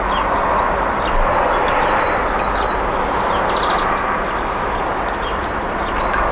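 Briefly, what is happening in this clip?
Outdoor ambience fading in: a steady wash of background noise with faint, scattered bird chirps and a few short clicks.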